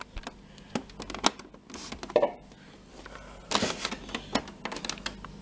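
Scattered sharp plastic clicks and knocks of a USB cable plug being handled and pushed into the port on an Epson printer, with a denser clatter about three and a half seconds in.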